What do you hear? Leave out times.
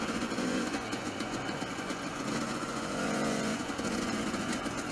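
Dirt bike engine ridden over a rough trail, heard from on the bike. Its pitch climbs and drops again and again as the throttle is opened and closed, over a steady rushing noise.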